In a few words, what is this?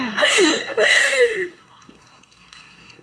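laughter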